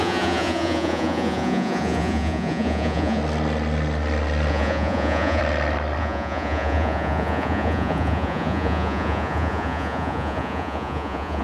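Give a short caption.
1981 Cessna 172P Skyhawk's four-cylinder Lycoming engine and propeller at full takeoff power, growing louder as the plane rolls and lifts off.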